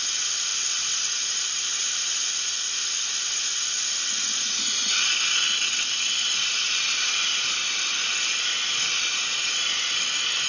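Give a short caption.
Brake fluid evacuator hissing steadily as its tube sucks brake fluid out of a 2004 Ford F-150's vacuum brake booster. The fluid got there by leaking out of the back of the master cylinder.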